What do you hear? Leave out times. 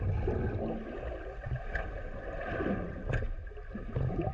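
Muffled underwater water noise from a camera held below the surface: a constant churning and sloshing with a low rumble, the sea surging around the cage.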